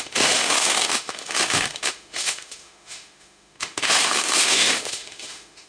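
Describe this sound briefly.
Clear plastic packaging crinkling as it is handled and unwrapped from rice cooker accessories. It comes in spells.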